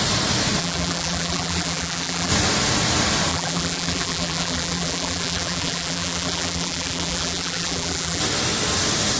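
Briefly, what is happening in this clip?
Industrial pasta-line machinery running with a steady hum and whine.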